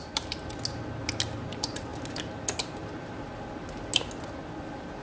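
Chunky salsa poured from a glass measuring cup over chicken breasts in a stainless-steel pot insert: faint, irregular wet plops and small ticks, with one sharper click a little past three and a half seconds in.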